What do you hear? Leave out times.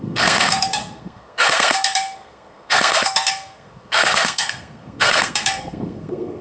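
Ares AM015 Honey Badger airsoft electric rifle firing: a quick run of single shots.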